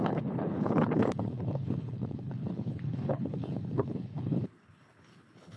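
Strong wind buffeting the microphone in a dense low rumble, cutting off suddenly about four and a half seconds in to a much quieter outdoor background.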